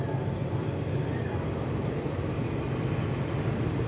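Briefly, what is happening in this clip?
State Railway of Thailand passenger coaches rolling past close by, their steel wheels making a steady noise on the rails.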